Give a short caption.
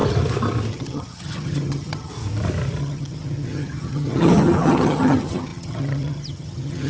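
A group of lions growling as they fight over a baboon carcass: a constant low rumble.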